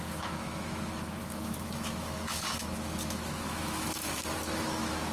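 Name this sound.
track loader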